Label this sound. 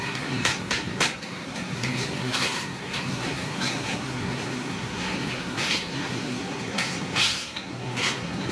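spatula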